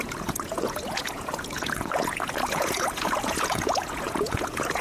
Saint-Pierre-de-Manneville, France - High tide
The Seine river during the high tide. The river is going to the wrong way, towards Paris. During the low tide, there's a reversion.